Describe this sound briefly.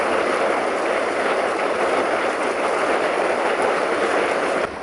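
Heavy downpour from a thunderstorm cell, rain falling hard with a steady, even hiss. The loudness steps up or down suddenly a few times.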